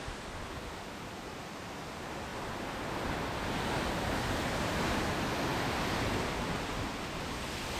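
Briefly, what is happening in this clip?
Ocean surf washing onto the shore.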